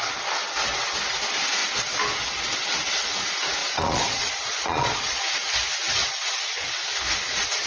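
Fresh meat searing in hot oil in a cast iron pot, stirred with a wooden spoon: a steady sizzle. Two sharp knocks come about halfway through.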